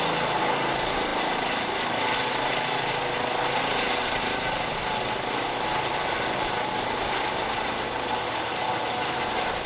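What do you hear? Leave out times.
Airbus H135 P3 helicopter climbing away overhead just after take-off: a loud, steady sound of rotor blades and twin Pratt & Whitney PW206B3 turboshaft engines, with a steady turbine whine.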